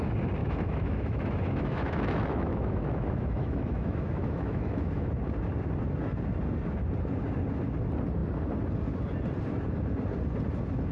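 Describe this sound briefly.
Steady rush of wind and running noise from a moving passenger train, with wind buffeting the microphone.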